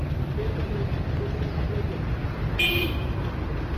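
A short, high-pitched vehicle horn toot about three quarters of the way in, over a steady low outdoor rumble and faint distant voices.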